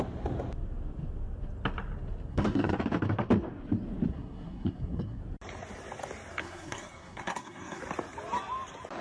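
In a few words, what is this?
skateboard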